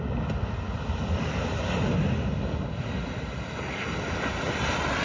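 Water splashing and rushing as a Tesla Model Y drives through a muddy water crossing, slowly getting louder as it comes closer.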